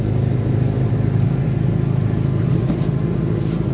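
A small boat's outboard motor running steadily at low speed, an even low hum with no change in pitch.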